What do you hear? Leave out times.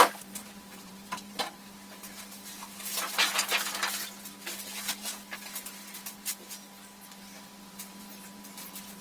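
Large crinkly plastic sheet rustling and crackling in irregular bursts as it is spread and handled on the floor, with a few light taps.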